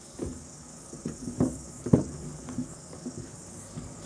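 Irregular footsteps and knocks as several people walk up the steps and across a stage platform, the loudest about two seconds in, over a steady high hiss.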